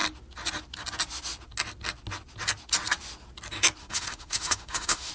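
Graphite pencil scratching on a sheet of paper in short, irregular strokes, several a second, as a sketch is begun.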